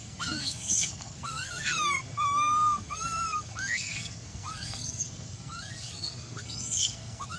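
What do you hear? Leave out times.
Young long-tailed macaque crying in distress: a string of shrill, high squeals and screams, some sweeping sharply up in pitch and others held with a wavering, warbling tone. These are the frightened cries of a juvenile after an attack.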